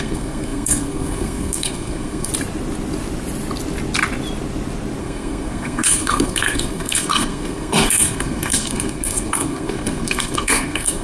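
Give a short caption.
Close-up chewing of orange segments, with many sharp mouth clicks at irregular intervals.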